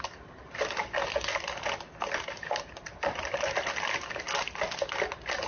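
Small plastic alcohol ink dropper bottles clicking and rattling against each other as a gloved hand rummages through a box of them, in quick irregular taps.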